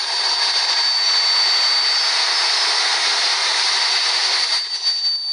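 GM 3800 Series II V6 running with a really loud, steady high-pitched whistle over the engine's hiss. The whistle is a vacuum leak at the upper intake manifold gasket.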